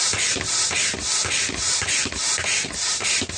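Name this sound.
air pump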